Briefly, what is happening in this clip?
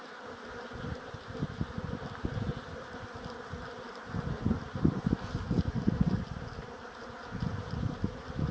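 Honeybees buzzing in flight at a row of hive entrances: a steady hum of many foragers coming and going, still bringing in pollen late in the season. A few louder low bursts stand out now and then.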